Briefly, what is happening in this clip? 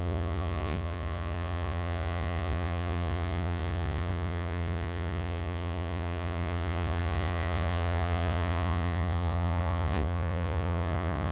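Mercedes-Benz Actros 2835 truck's diesel engine idling steadily.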